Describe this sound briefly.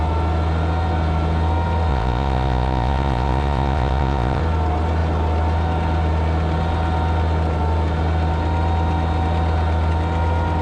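Oliver 77 tractor's six-cylinder engine running at a steady, even speed under load while pulling a plow.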